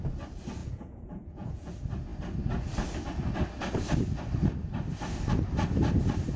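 Steam locomotive W22 working a passenger train: rapid, steady exhaust chuffing over a heavy low rumble and hiss. The sound breaks off sharply near the end.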